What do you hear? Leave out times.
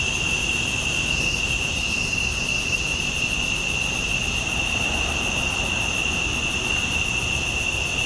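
Night insect chorus of crickets or katydids: a steady, high-pitched shrill drone held at two pitches, over a low background rumble.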